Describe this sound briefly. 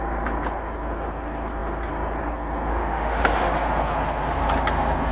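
Car engine idling steadily, heard from inside the cabin of a GM Daewoo Winstorm, with a few sharp clicks of console buttons and switches being pressed.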